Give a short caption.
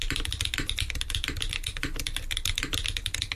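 Continuous fast typing on an F2-84 v2 mechanical keyboard with an aluminum plate, stock SWK Jieum switches and GMK ABS doubleshot keycaps: a dense run of loud, clacky keystrokes.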